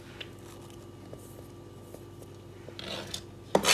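Mostly quiet, with a faint steady hum and a few light ticks, then near the end a short loud clatter and scrape as chopped red onion goes into a bowl of shredded cabbage and grated carrot.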